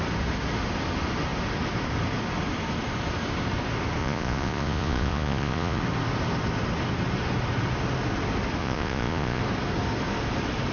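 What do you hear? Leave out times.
Airbus A321neo's Pratt & Whitney geared turbofan jet engines running, a steady, loud rush of noise with a thin high whine on top that neither rises nor falls.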